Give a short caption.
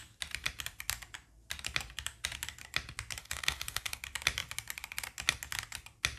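Fast, steady typing on a stock Fuhlen H75S gasket-mount mechanical keyboard kit with a polycarbonate plate, full foam and Fuhlen Yellow Pro switches.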